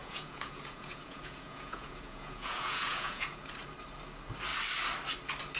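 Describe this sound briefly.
Trading cards being handled and put away.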